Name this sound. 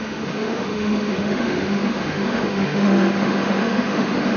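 blender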